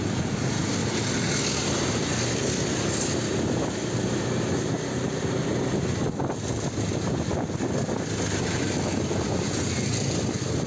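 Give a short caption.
Motor scooter engine running steadily while riding, with wind rushing over the microphone.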